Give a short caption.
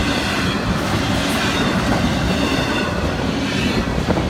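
Double-stack container freight cars rolling past: a steady rumble of steel wheels on the rails with scattered clicks and clanks, and a wavering high-pitched wheel squeal.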